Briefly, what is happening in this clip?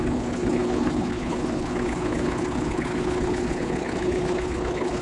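Tractor diesel engine running steadily, driving a PTO water pump through its power take-off.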